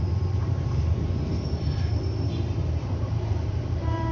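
Steady low rumble, with a short pitched beep about four seconds in.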